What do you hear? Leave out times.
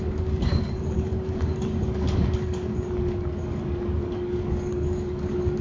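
Cabin noise aboard an Iveco Urbanway 18 Hybrid articulated bus: a steady low rumble with scattered rattles and knocks.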